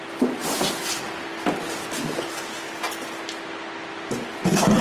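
Cardboard box and packing being handled: scattered knocks and scraping rustles as items are lifted out of the box, the loudest rustle near the end. A steady low hum runs underneath.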